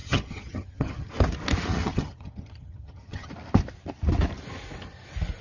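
Cardboard being handled: a boxed toy is slid out of a cardboard shipping carton, with several short knocks and a brief scraping rustle of cardboard on cardboard.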